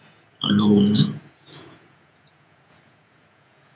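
Three sharp computer mouse clicks, spaced a second or more apart, as the pointer works on a keyframe graph.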